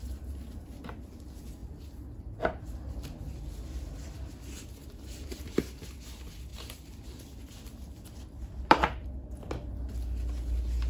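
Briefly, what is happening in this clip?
Plastic tubs being handled and set down on a table.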